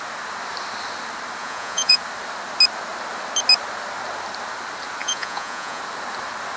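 A Bottom Line Sidefinder fish finder's keypad beeps as its buttons are pressed: six short, high beeps, some in quick pairs, over a steady background hiss.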